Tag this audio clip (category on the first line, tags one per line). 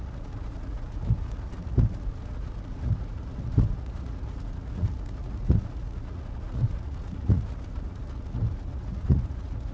Soundscapes > Nature
autumn
car
field-recording
glass
nature
rain
raining
water
weather
window
windscreen
windshield
wipers